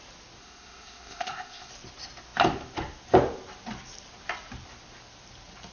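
Handling noise from fitting the rear amplifier panel back into a Yamaha HS7 monitor's cabinet: a string of short knocks and scrapes, the two loudest close together around the middle.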